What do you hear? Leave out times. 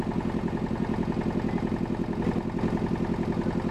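Engine of a wooden motor ferry boat running steadily under way: a loud, even, low-pitched drone that holds the same pitch throughout.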